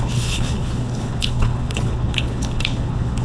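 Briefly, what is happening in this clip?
Mukbang eating sounds: chewing and biting into braised chicken, with a scattering of short, sharp wet clicks and smacks, over a steady low hum.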